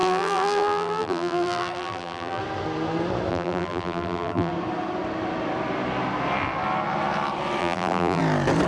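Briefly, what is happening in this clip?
Endurance race cars passing one after another at speed, several engine notes overlapping and each falling in pitch as it goes by.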